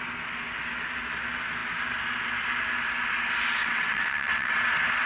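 Sound-equipped N scale ScaleTrains GE ET44AC model diesel locomotive running, its ESU LokSound decoder's engine sound played through the model's small speaker as a hissy rumble with a steady whine, growing louder as the locomotive comes close.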